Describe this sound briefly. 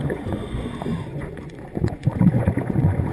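Muffled underwater noise through a GoPro's waterproof housing.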